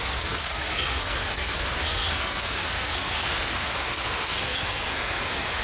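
Steady rushing outdoor ambience with short, high bird chirps scattered through it about once a second.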